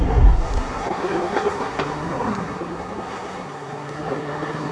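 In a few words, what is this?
car engine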